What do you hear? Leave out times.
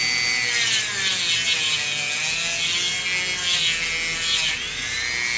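Dremel rotary tool with a small bit running at a high whine as it grinds the sharp edge of a leather belt slot smooth, its pitch sagging and recovering several times as the bit bears on the leather.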